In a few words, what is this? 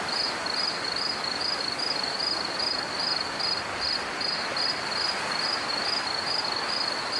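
insect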